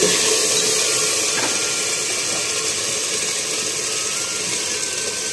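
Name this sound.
frying food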